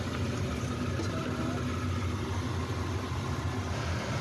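A machine running with a steady low rumble.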